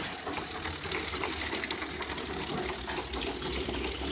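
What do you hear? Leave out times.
Fisher+Ruckle veneer splicer running as a sheet of wood veneer feeds through it: a steady low machine hum under an even rushing noise.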